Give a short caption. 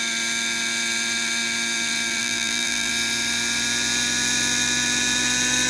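Align T-Rex 600 nitro RC helicopter's glow engine and rotor running under the AR7200BX governor.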